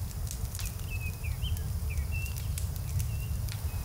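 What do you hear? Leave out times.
Open fire of dry twigs crackling, with a few sharp pops, over a low steady rumble.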